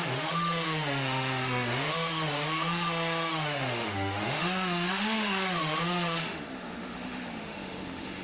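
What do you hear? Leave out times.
Two-stroke Husqvarna chainsaw cutting into a tree stump, its engine pitch dipping and rising as the chain bites into the wood.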